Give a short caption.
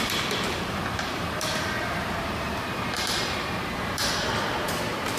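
Metal expansion-joint cover plate in a building's floor making irregular sharp ticks and creaks as the building sways in the shaking of a magnitude 7.1 earthquake.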